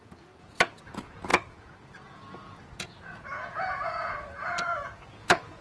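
Kitchen knife chopping bitter gourd on a thick wooden chopping block: a handful of sharp chops, the loudest sounds. A rooster crows once, about three and a half seconds in.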